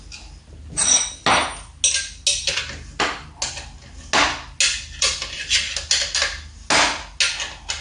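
Irregular sharp metallic clicks and taps, with three louder knocks about 1.5, 4.5 and 6.8 seconds in, as a Xiaomi M365 scooter's loosened front axle nut is worked off the axle by gloved hand.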